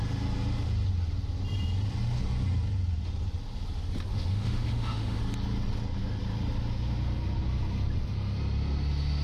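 Auto-rickshaw's small engine running as it drives along, heard from the open passenger seat: a loud, steady low drone whose pitch shifts a little as the speed changes, with road and traffic noise around it.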